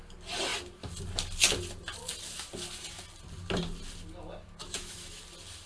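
Hands rustling and rubbing the plastic and paper wrapping of a box of trading cards as it is opened and the cards slid out, in a string of short scraping strokes over a steady low hum.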